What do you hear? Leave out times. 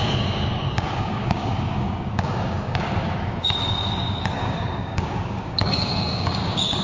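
Basketball dribbled on a hard indoor court, repeated sharp bounces, with short high sneaker squeaks as the players cut and shuffle.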